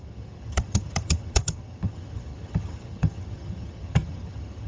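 Computer keyboard typing: a quick run of about six keystrokes about a second in, then a few single, spaced-out key taps.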